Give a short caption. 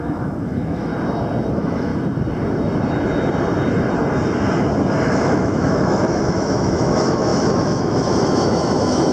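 An airplane flying over.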